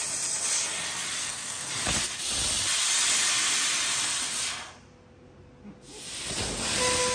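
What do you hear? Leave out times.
CNC fiber laser cutting sheet metal: a steady hiss of assist gas jetting from the cutting nozzle.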